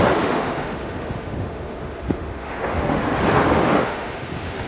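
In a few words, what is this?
waves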